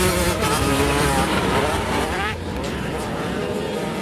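Motocross dirt bike engine revving up and down as it rides across a dirt track. About two and a half seconds in, the sound drops in level and turns duller.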